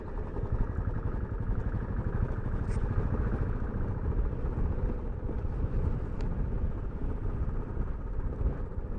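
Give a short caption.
Royal Enfield single-cylinder motorcycle engine running while the bike is ridden along the road, picked up by a helmet-mounted camera.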